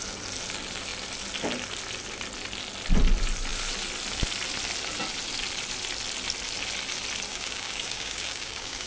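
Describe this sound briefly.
Hot oil sizzling in an aluminium pan, first with spiced vegetables being stirred and later with sliced onions frying.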